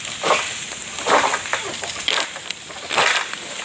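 Long-pole harvesting sickle (SBL M222A) pulled against the stalks high in an oil palm crown: four cutting strokes about a second apart, each with a rustle of the palm fronds.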